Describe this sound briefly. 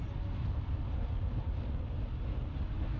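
Steady wind rumble on the microphone of a rider on a moving bicycle.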